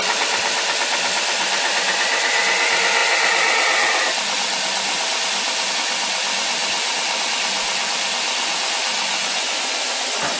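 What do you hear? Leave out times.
Belt grinder running, its abrasive belt grinding the primary bevel into a 1095 carbon-steel tanto blade held in a wooden bevel jig: a steady, loud grinding hiss.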